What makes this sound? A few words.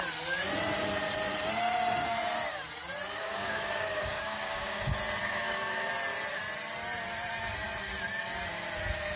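toy drone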